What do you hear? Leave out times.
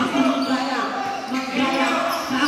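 A basketball being dribbled and bounced on a concrete court, with repeated sharp bounces, under a steady mix of raised voices from players and spectators calling out through the play.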